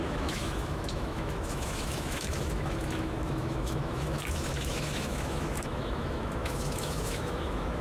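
Water poured from a jug onto potted plants, trickling and dripping onto leaves and soil in irregular patters.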